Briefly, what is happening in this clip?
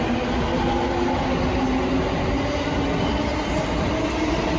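JR Yokosuka Line electric commuter train accelerating away: its traction motors whine in several tones that rise steadily in pitch over the rumble of the wheels on the rails.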